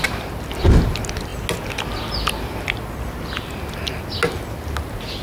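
Metal spoon clicking and scraping against a stainless steel pot while a thick minced-meat stew is stirred: a handful of scattered clicks, one with a dull thump about a second in.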